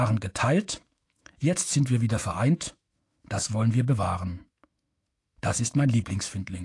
dahrendorf - findling des tages
Produktion: Deutschlandradio Kultur/Norddeutscher Rundfunk 2009